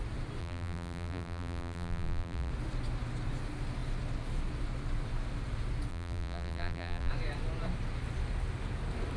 Zhengqi N. Rd., Taitung City - Fried chicken shop
In the street, Fried chicken shop, Traffic Sound
Taitung County, Taiwan, 6 September 2014